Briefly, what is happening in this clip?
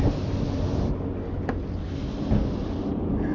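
Wind buffeting the microphone as a steady low rumble.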